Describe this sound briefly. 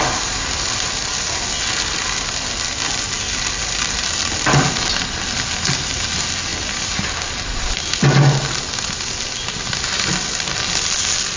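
Beef steaks sizzling on the grill grate of a portable smokeless fire stove, a steady frying hiss. Short knocks on the grate come now and then.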